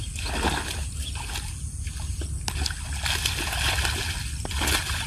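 A hooked fish splashing repeatedly at the water's surface close to the bank as it is reeled in on a bent rod.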